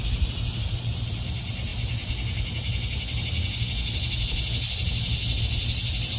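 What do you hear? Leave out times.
Cicadas droning: a steady, high-pitched buzz that holds without a break, over a low rumble.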